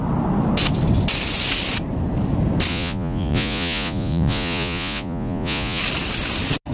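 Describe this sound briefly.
Air-line spray gun loaded with gasoline, fired in about a dozen short hissing bursts at a fuel injector to flush it clean.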